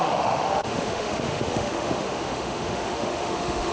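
Steady heavy rain mixed with the spray hiss of car tyres on a wet highway; the sound dips briefly about a second in, then goes on a little quieter.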